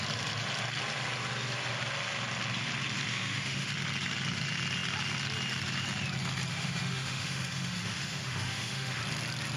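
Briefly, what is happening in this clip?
Monster truck's engine running as it drives around the arena, steady for most of the time.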